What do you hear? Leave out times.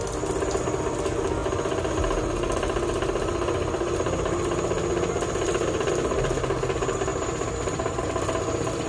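Motorised line winder running, spooling braided fishing line off a bulk spool onto a big-game reel with a steady mechanical whirr and rattle.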